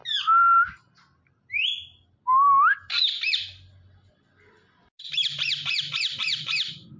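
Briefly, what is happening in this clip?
Indian ringneck parakeets calling.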